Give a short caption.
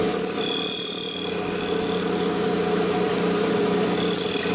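An Abrasive Machine Tool Co. 3B surface grinder runs with a steady motor and spindle hum while its 12-inch wheel grinds a steel knife blank in passes.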